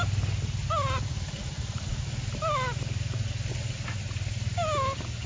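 Young macaque giving short, high, whimpering coo calls, four in a row a second or two apart, each falling in pitch, over a steady low hum.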